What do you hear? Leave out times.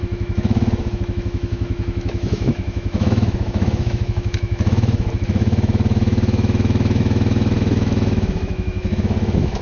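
Honda Rancher 420 ATV's single-cylinder engine running steadily, working hard.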